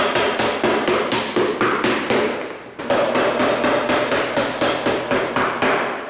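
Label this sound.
hammer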